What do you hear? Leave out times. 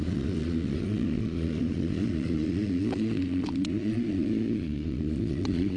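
Onboard sound of a KTM four-stroke motocross bike engine at race pace, revving up and falling back again and again with throttle and gear changes.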